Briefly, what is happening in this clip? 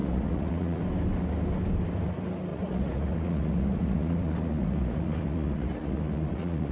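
Coach bus cruising at highway speed, heard from inside the passenger cabin: a steady engine drone over a low road rumble.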